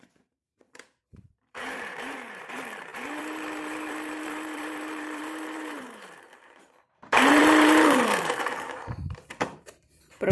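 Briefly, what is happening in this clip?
Electric mini food chopper (Multilaser) chopping garlic and bell pepper: the motor gives three quick pulses.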